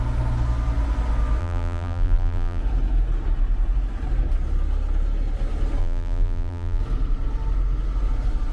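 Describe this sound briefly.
Mercedes-Benz MB-trac tractor's diesel engine running steadily, a deep continuous drone that swells and eases slightly now and then.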